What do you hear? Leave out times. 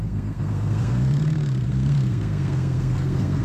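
Small boat's engine running at low cruising speed.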